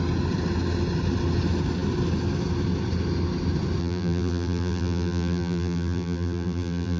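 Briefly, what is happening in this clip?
Kubota DC-105X combine harvester running while it cuts rice: a steady low engine and machinery drone that fades a little as the machine moves away.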